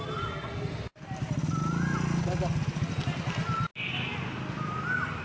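Street ambience: a bird's short rising-and-falling whistled call repeats about four times, with a louder low rumble through the middle, broken off by two sudden audio cuts.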